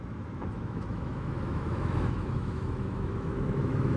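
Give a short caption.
Road traffic mixed with the running jet engines of a taxiing Boeing 777-200F (GE90s): a steady rumble that swells and eases a few times.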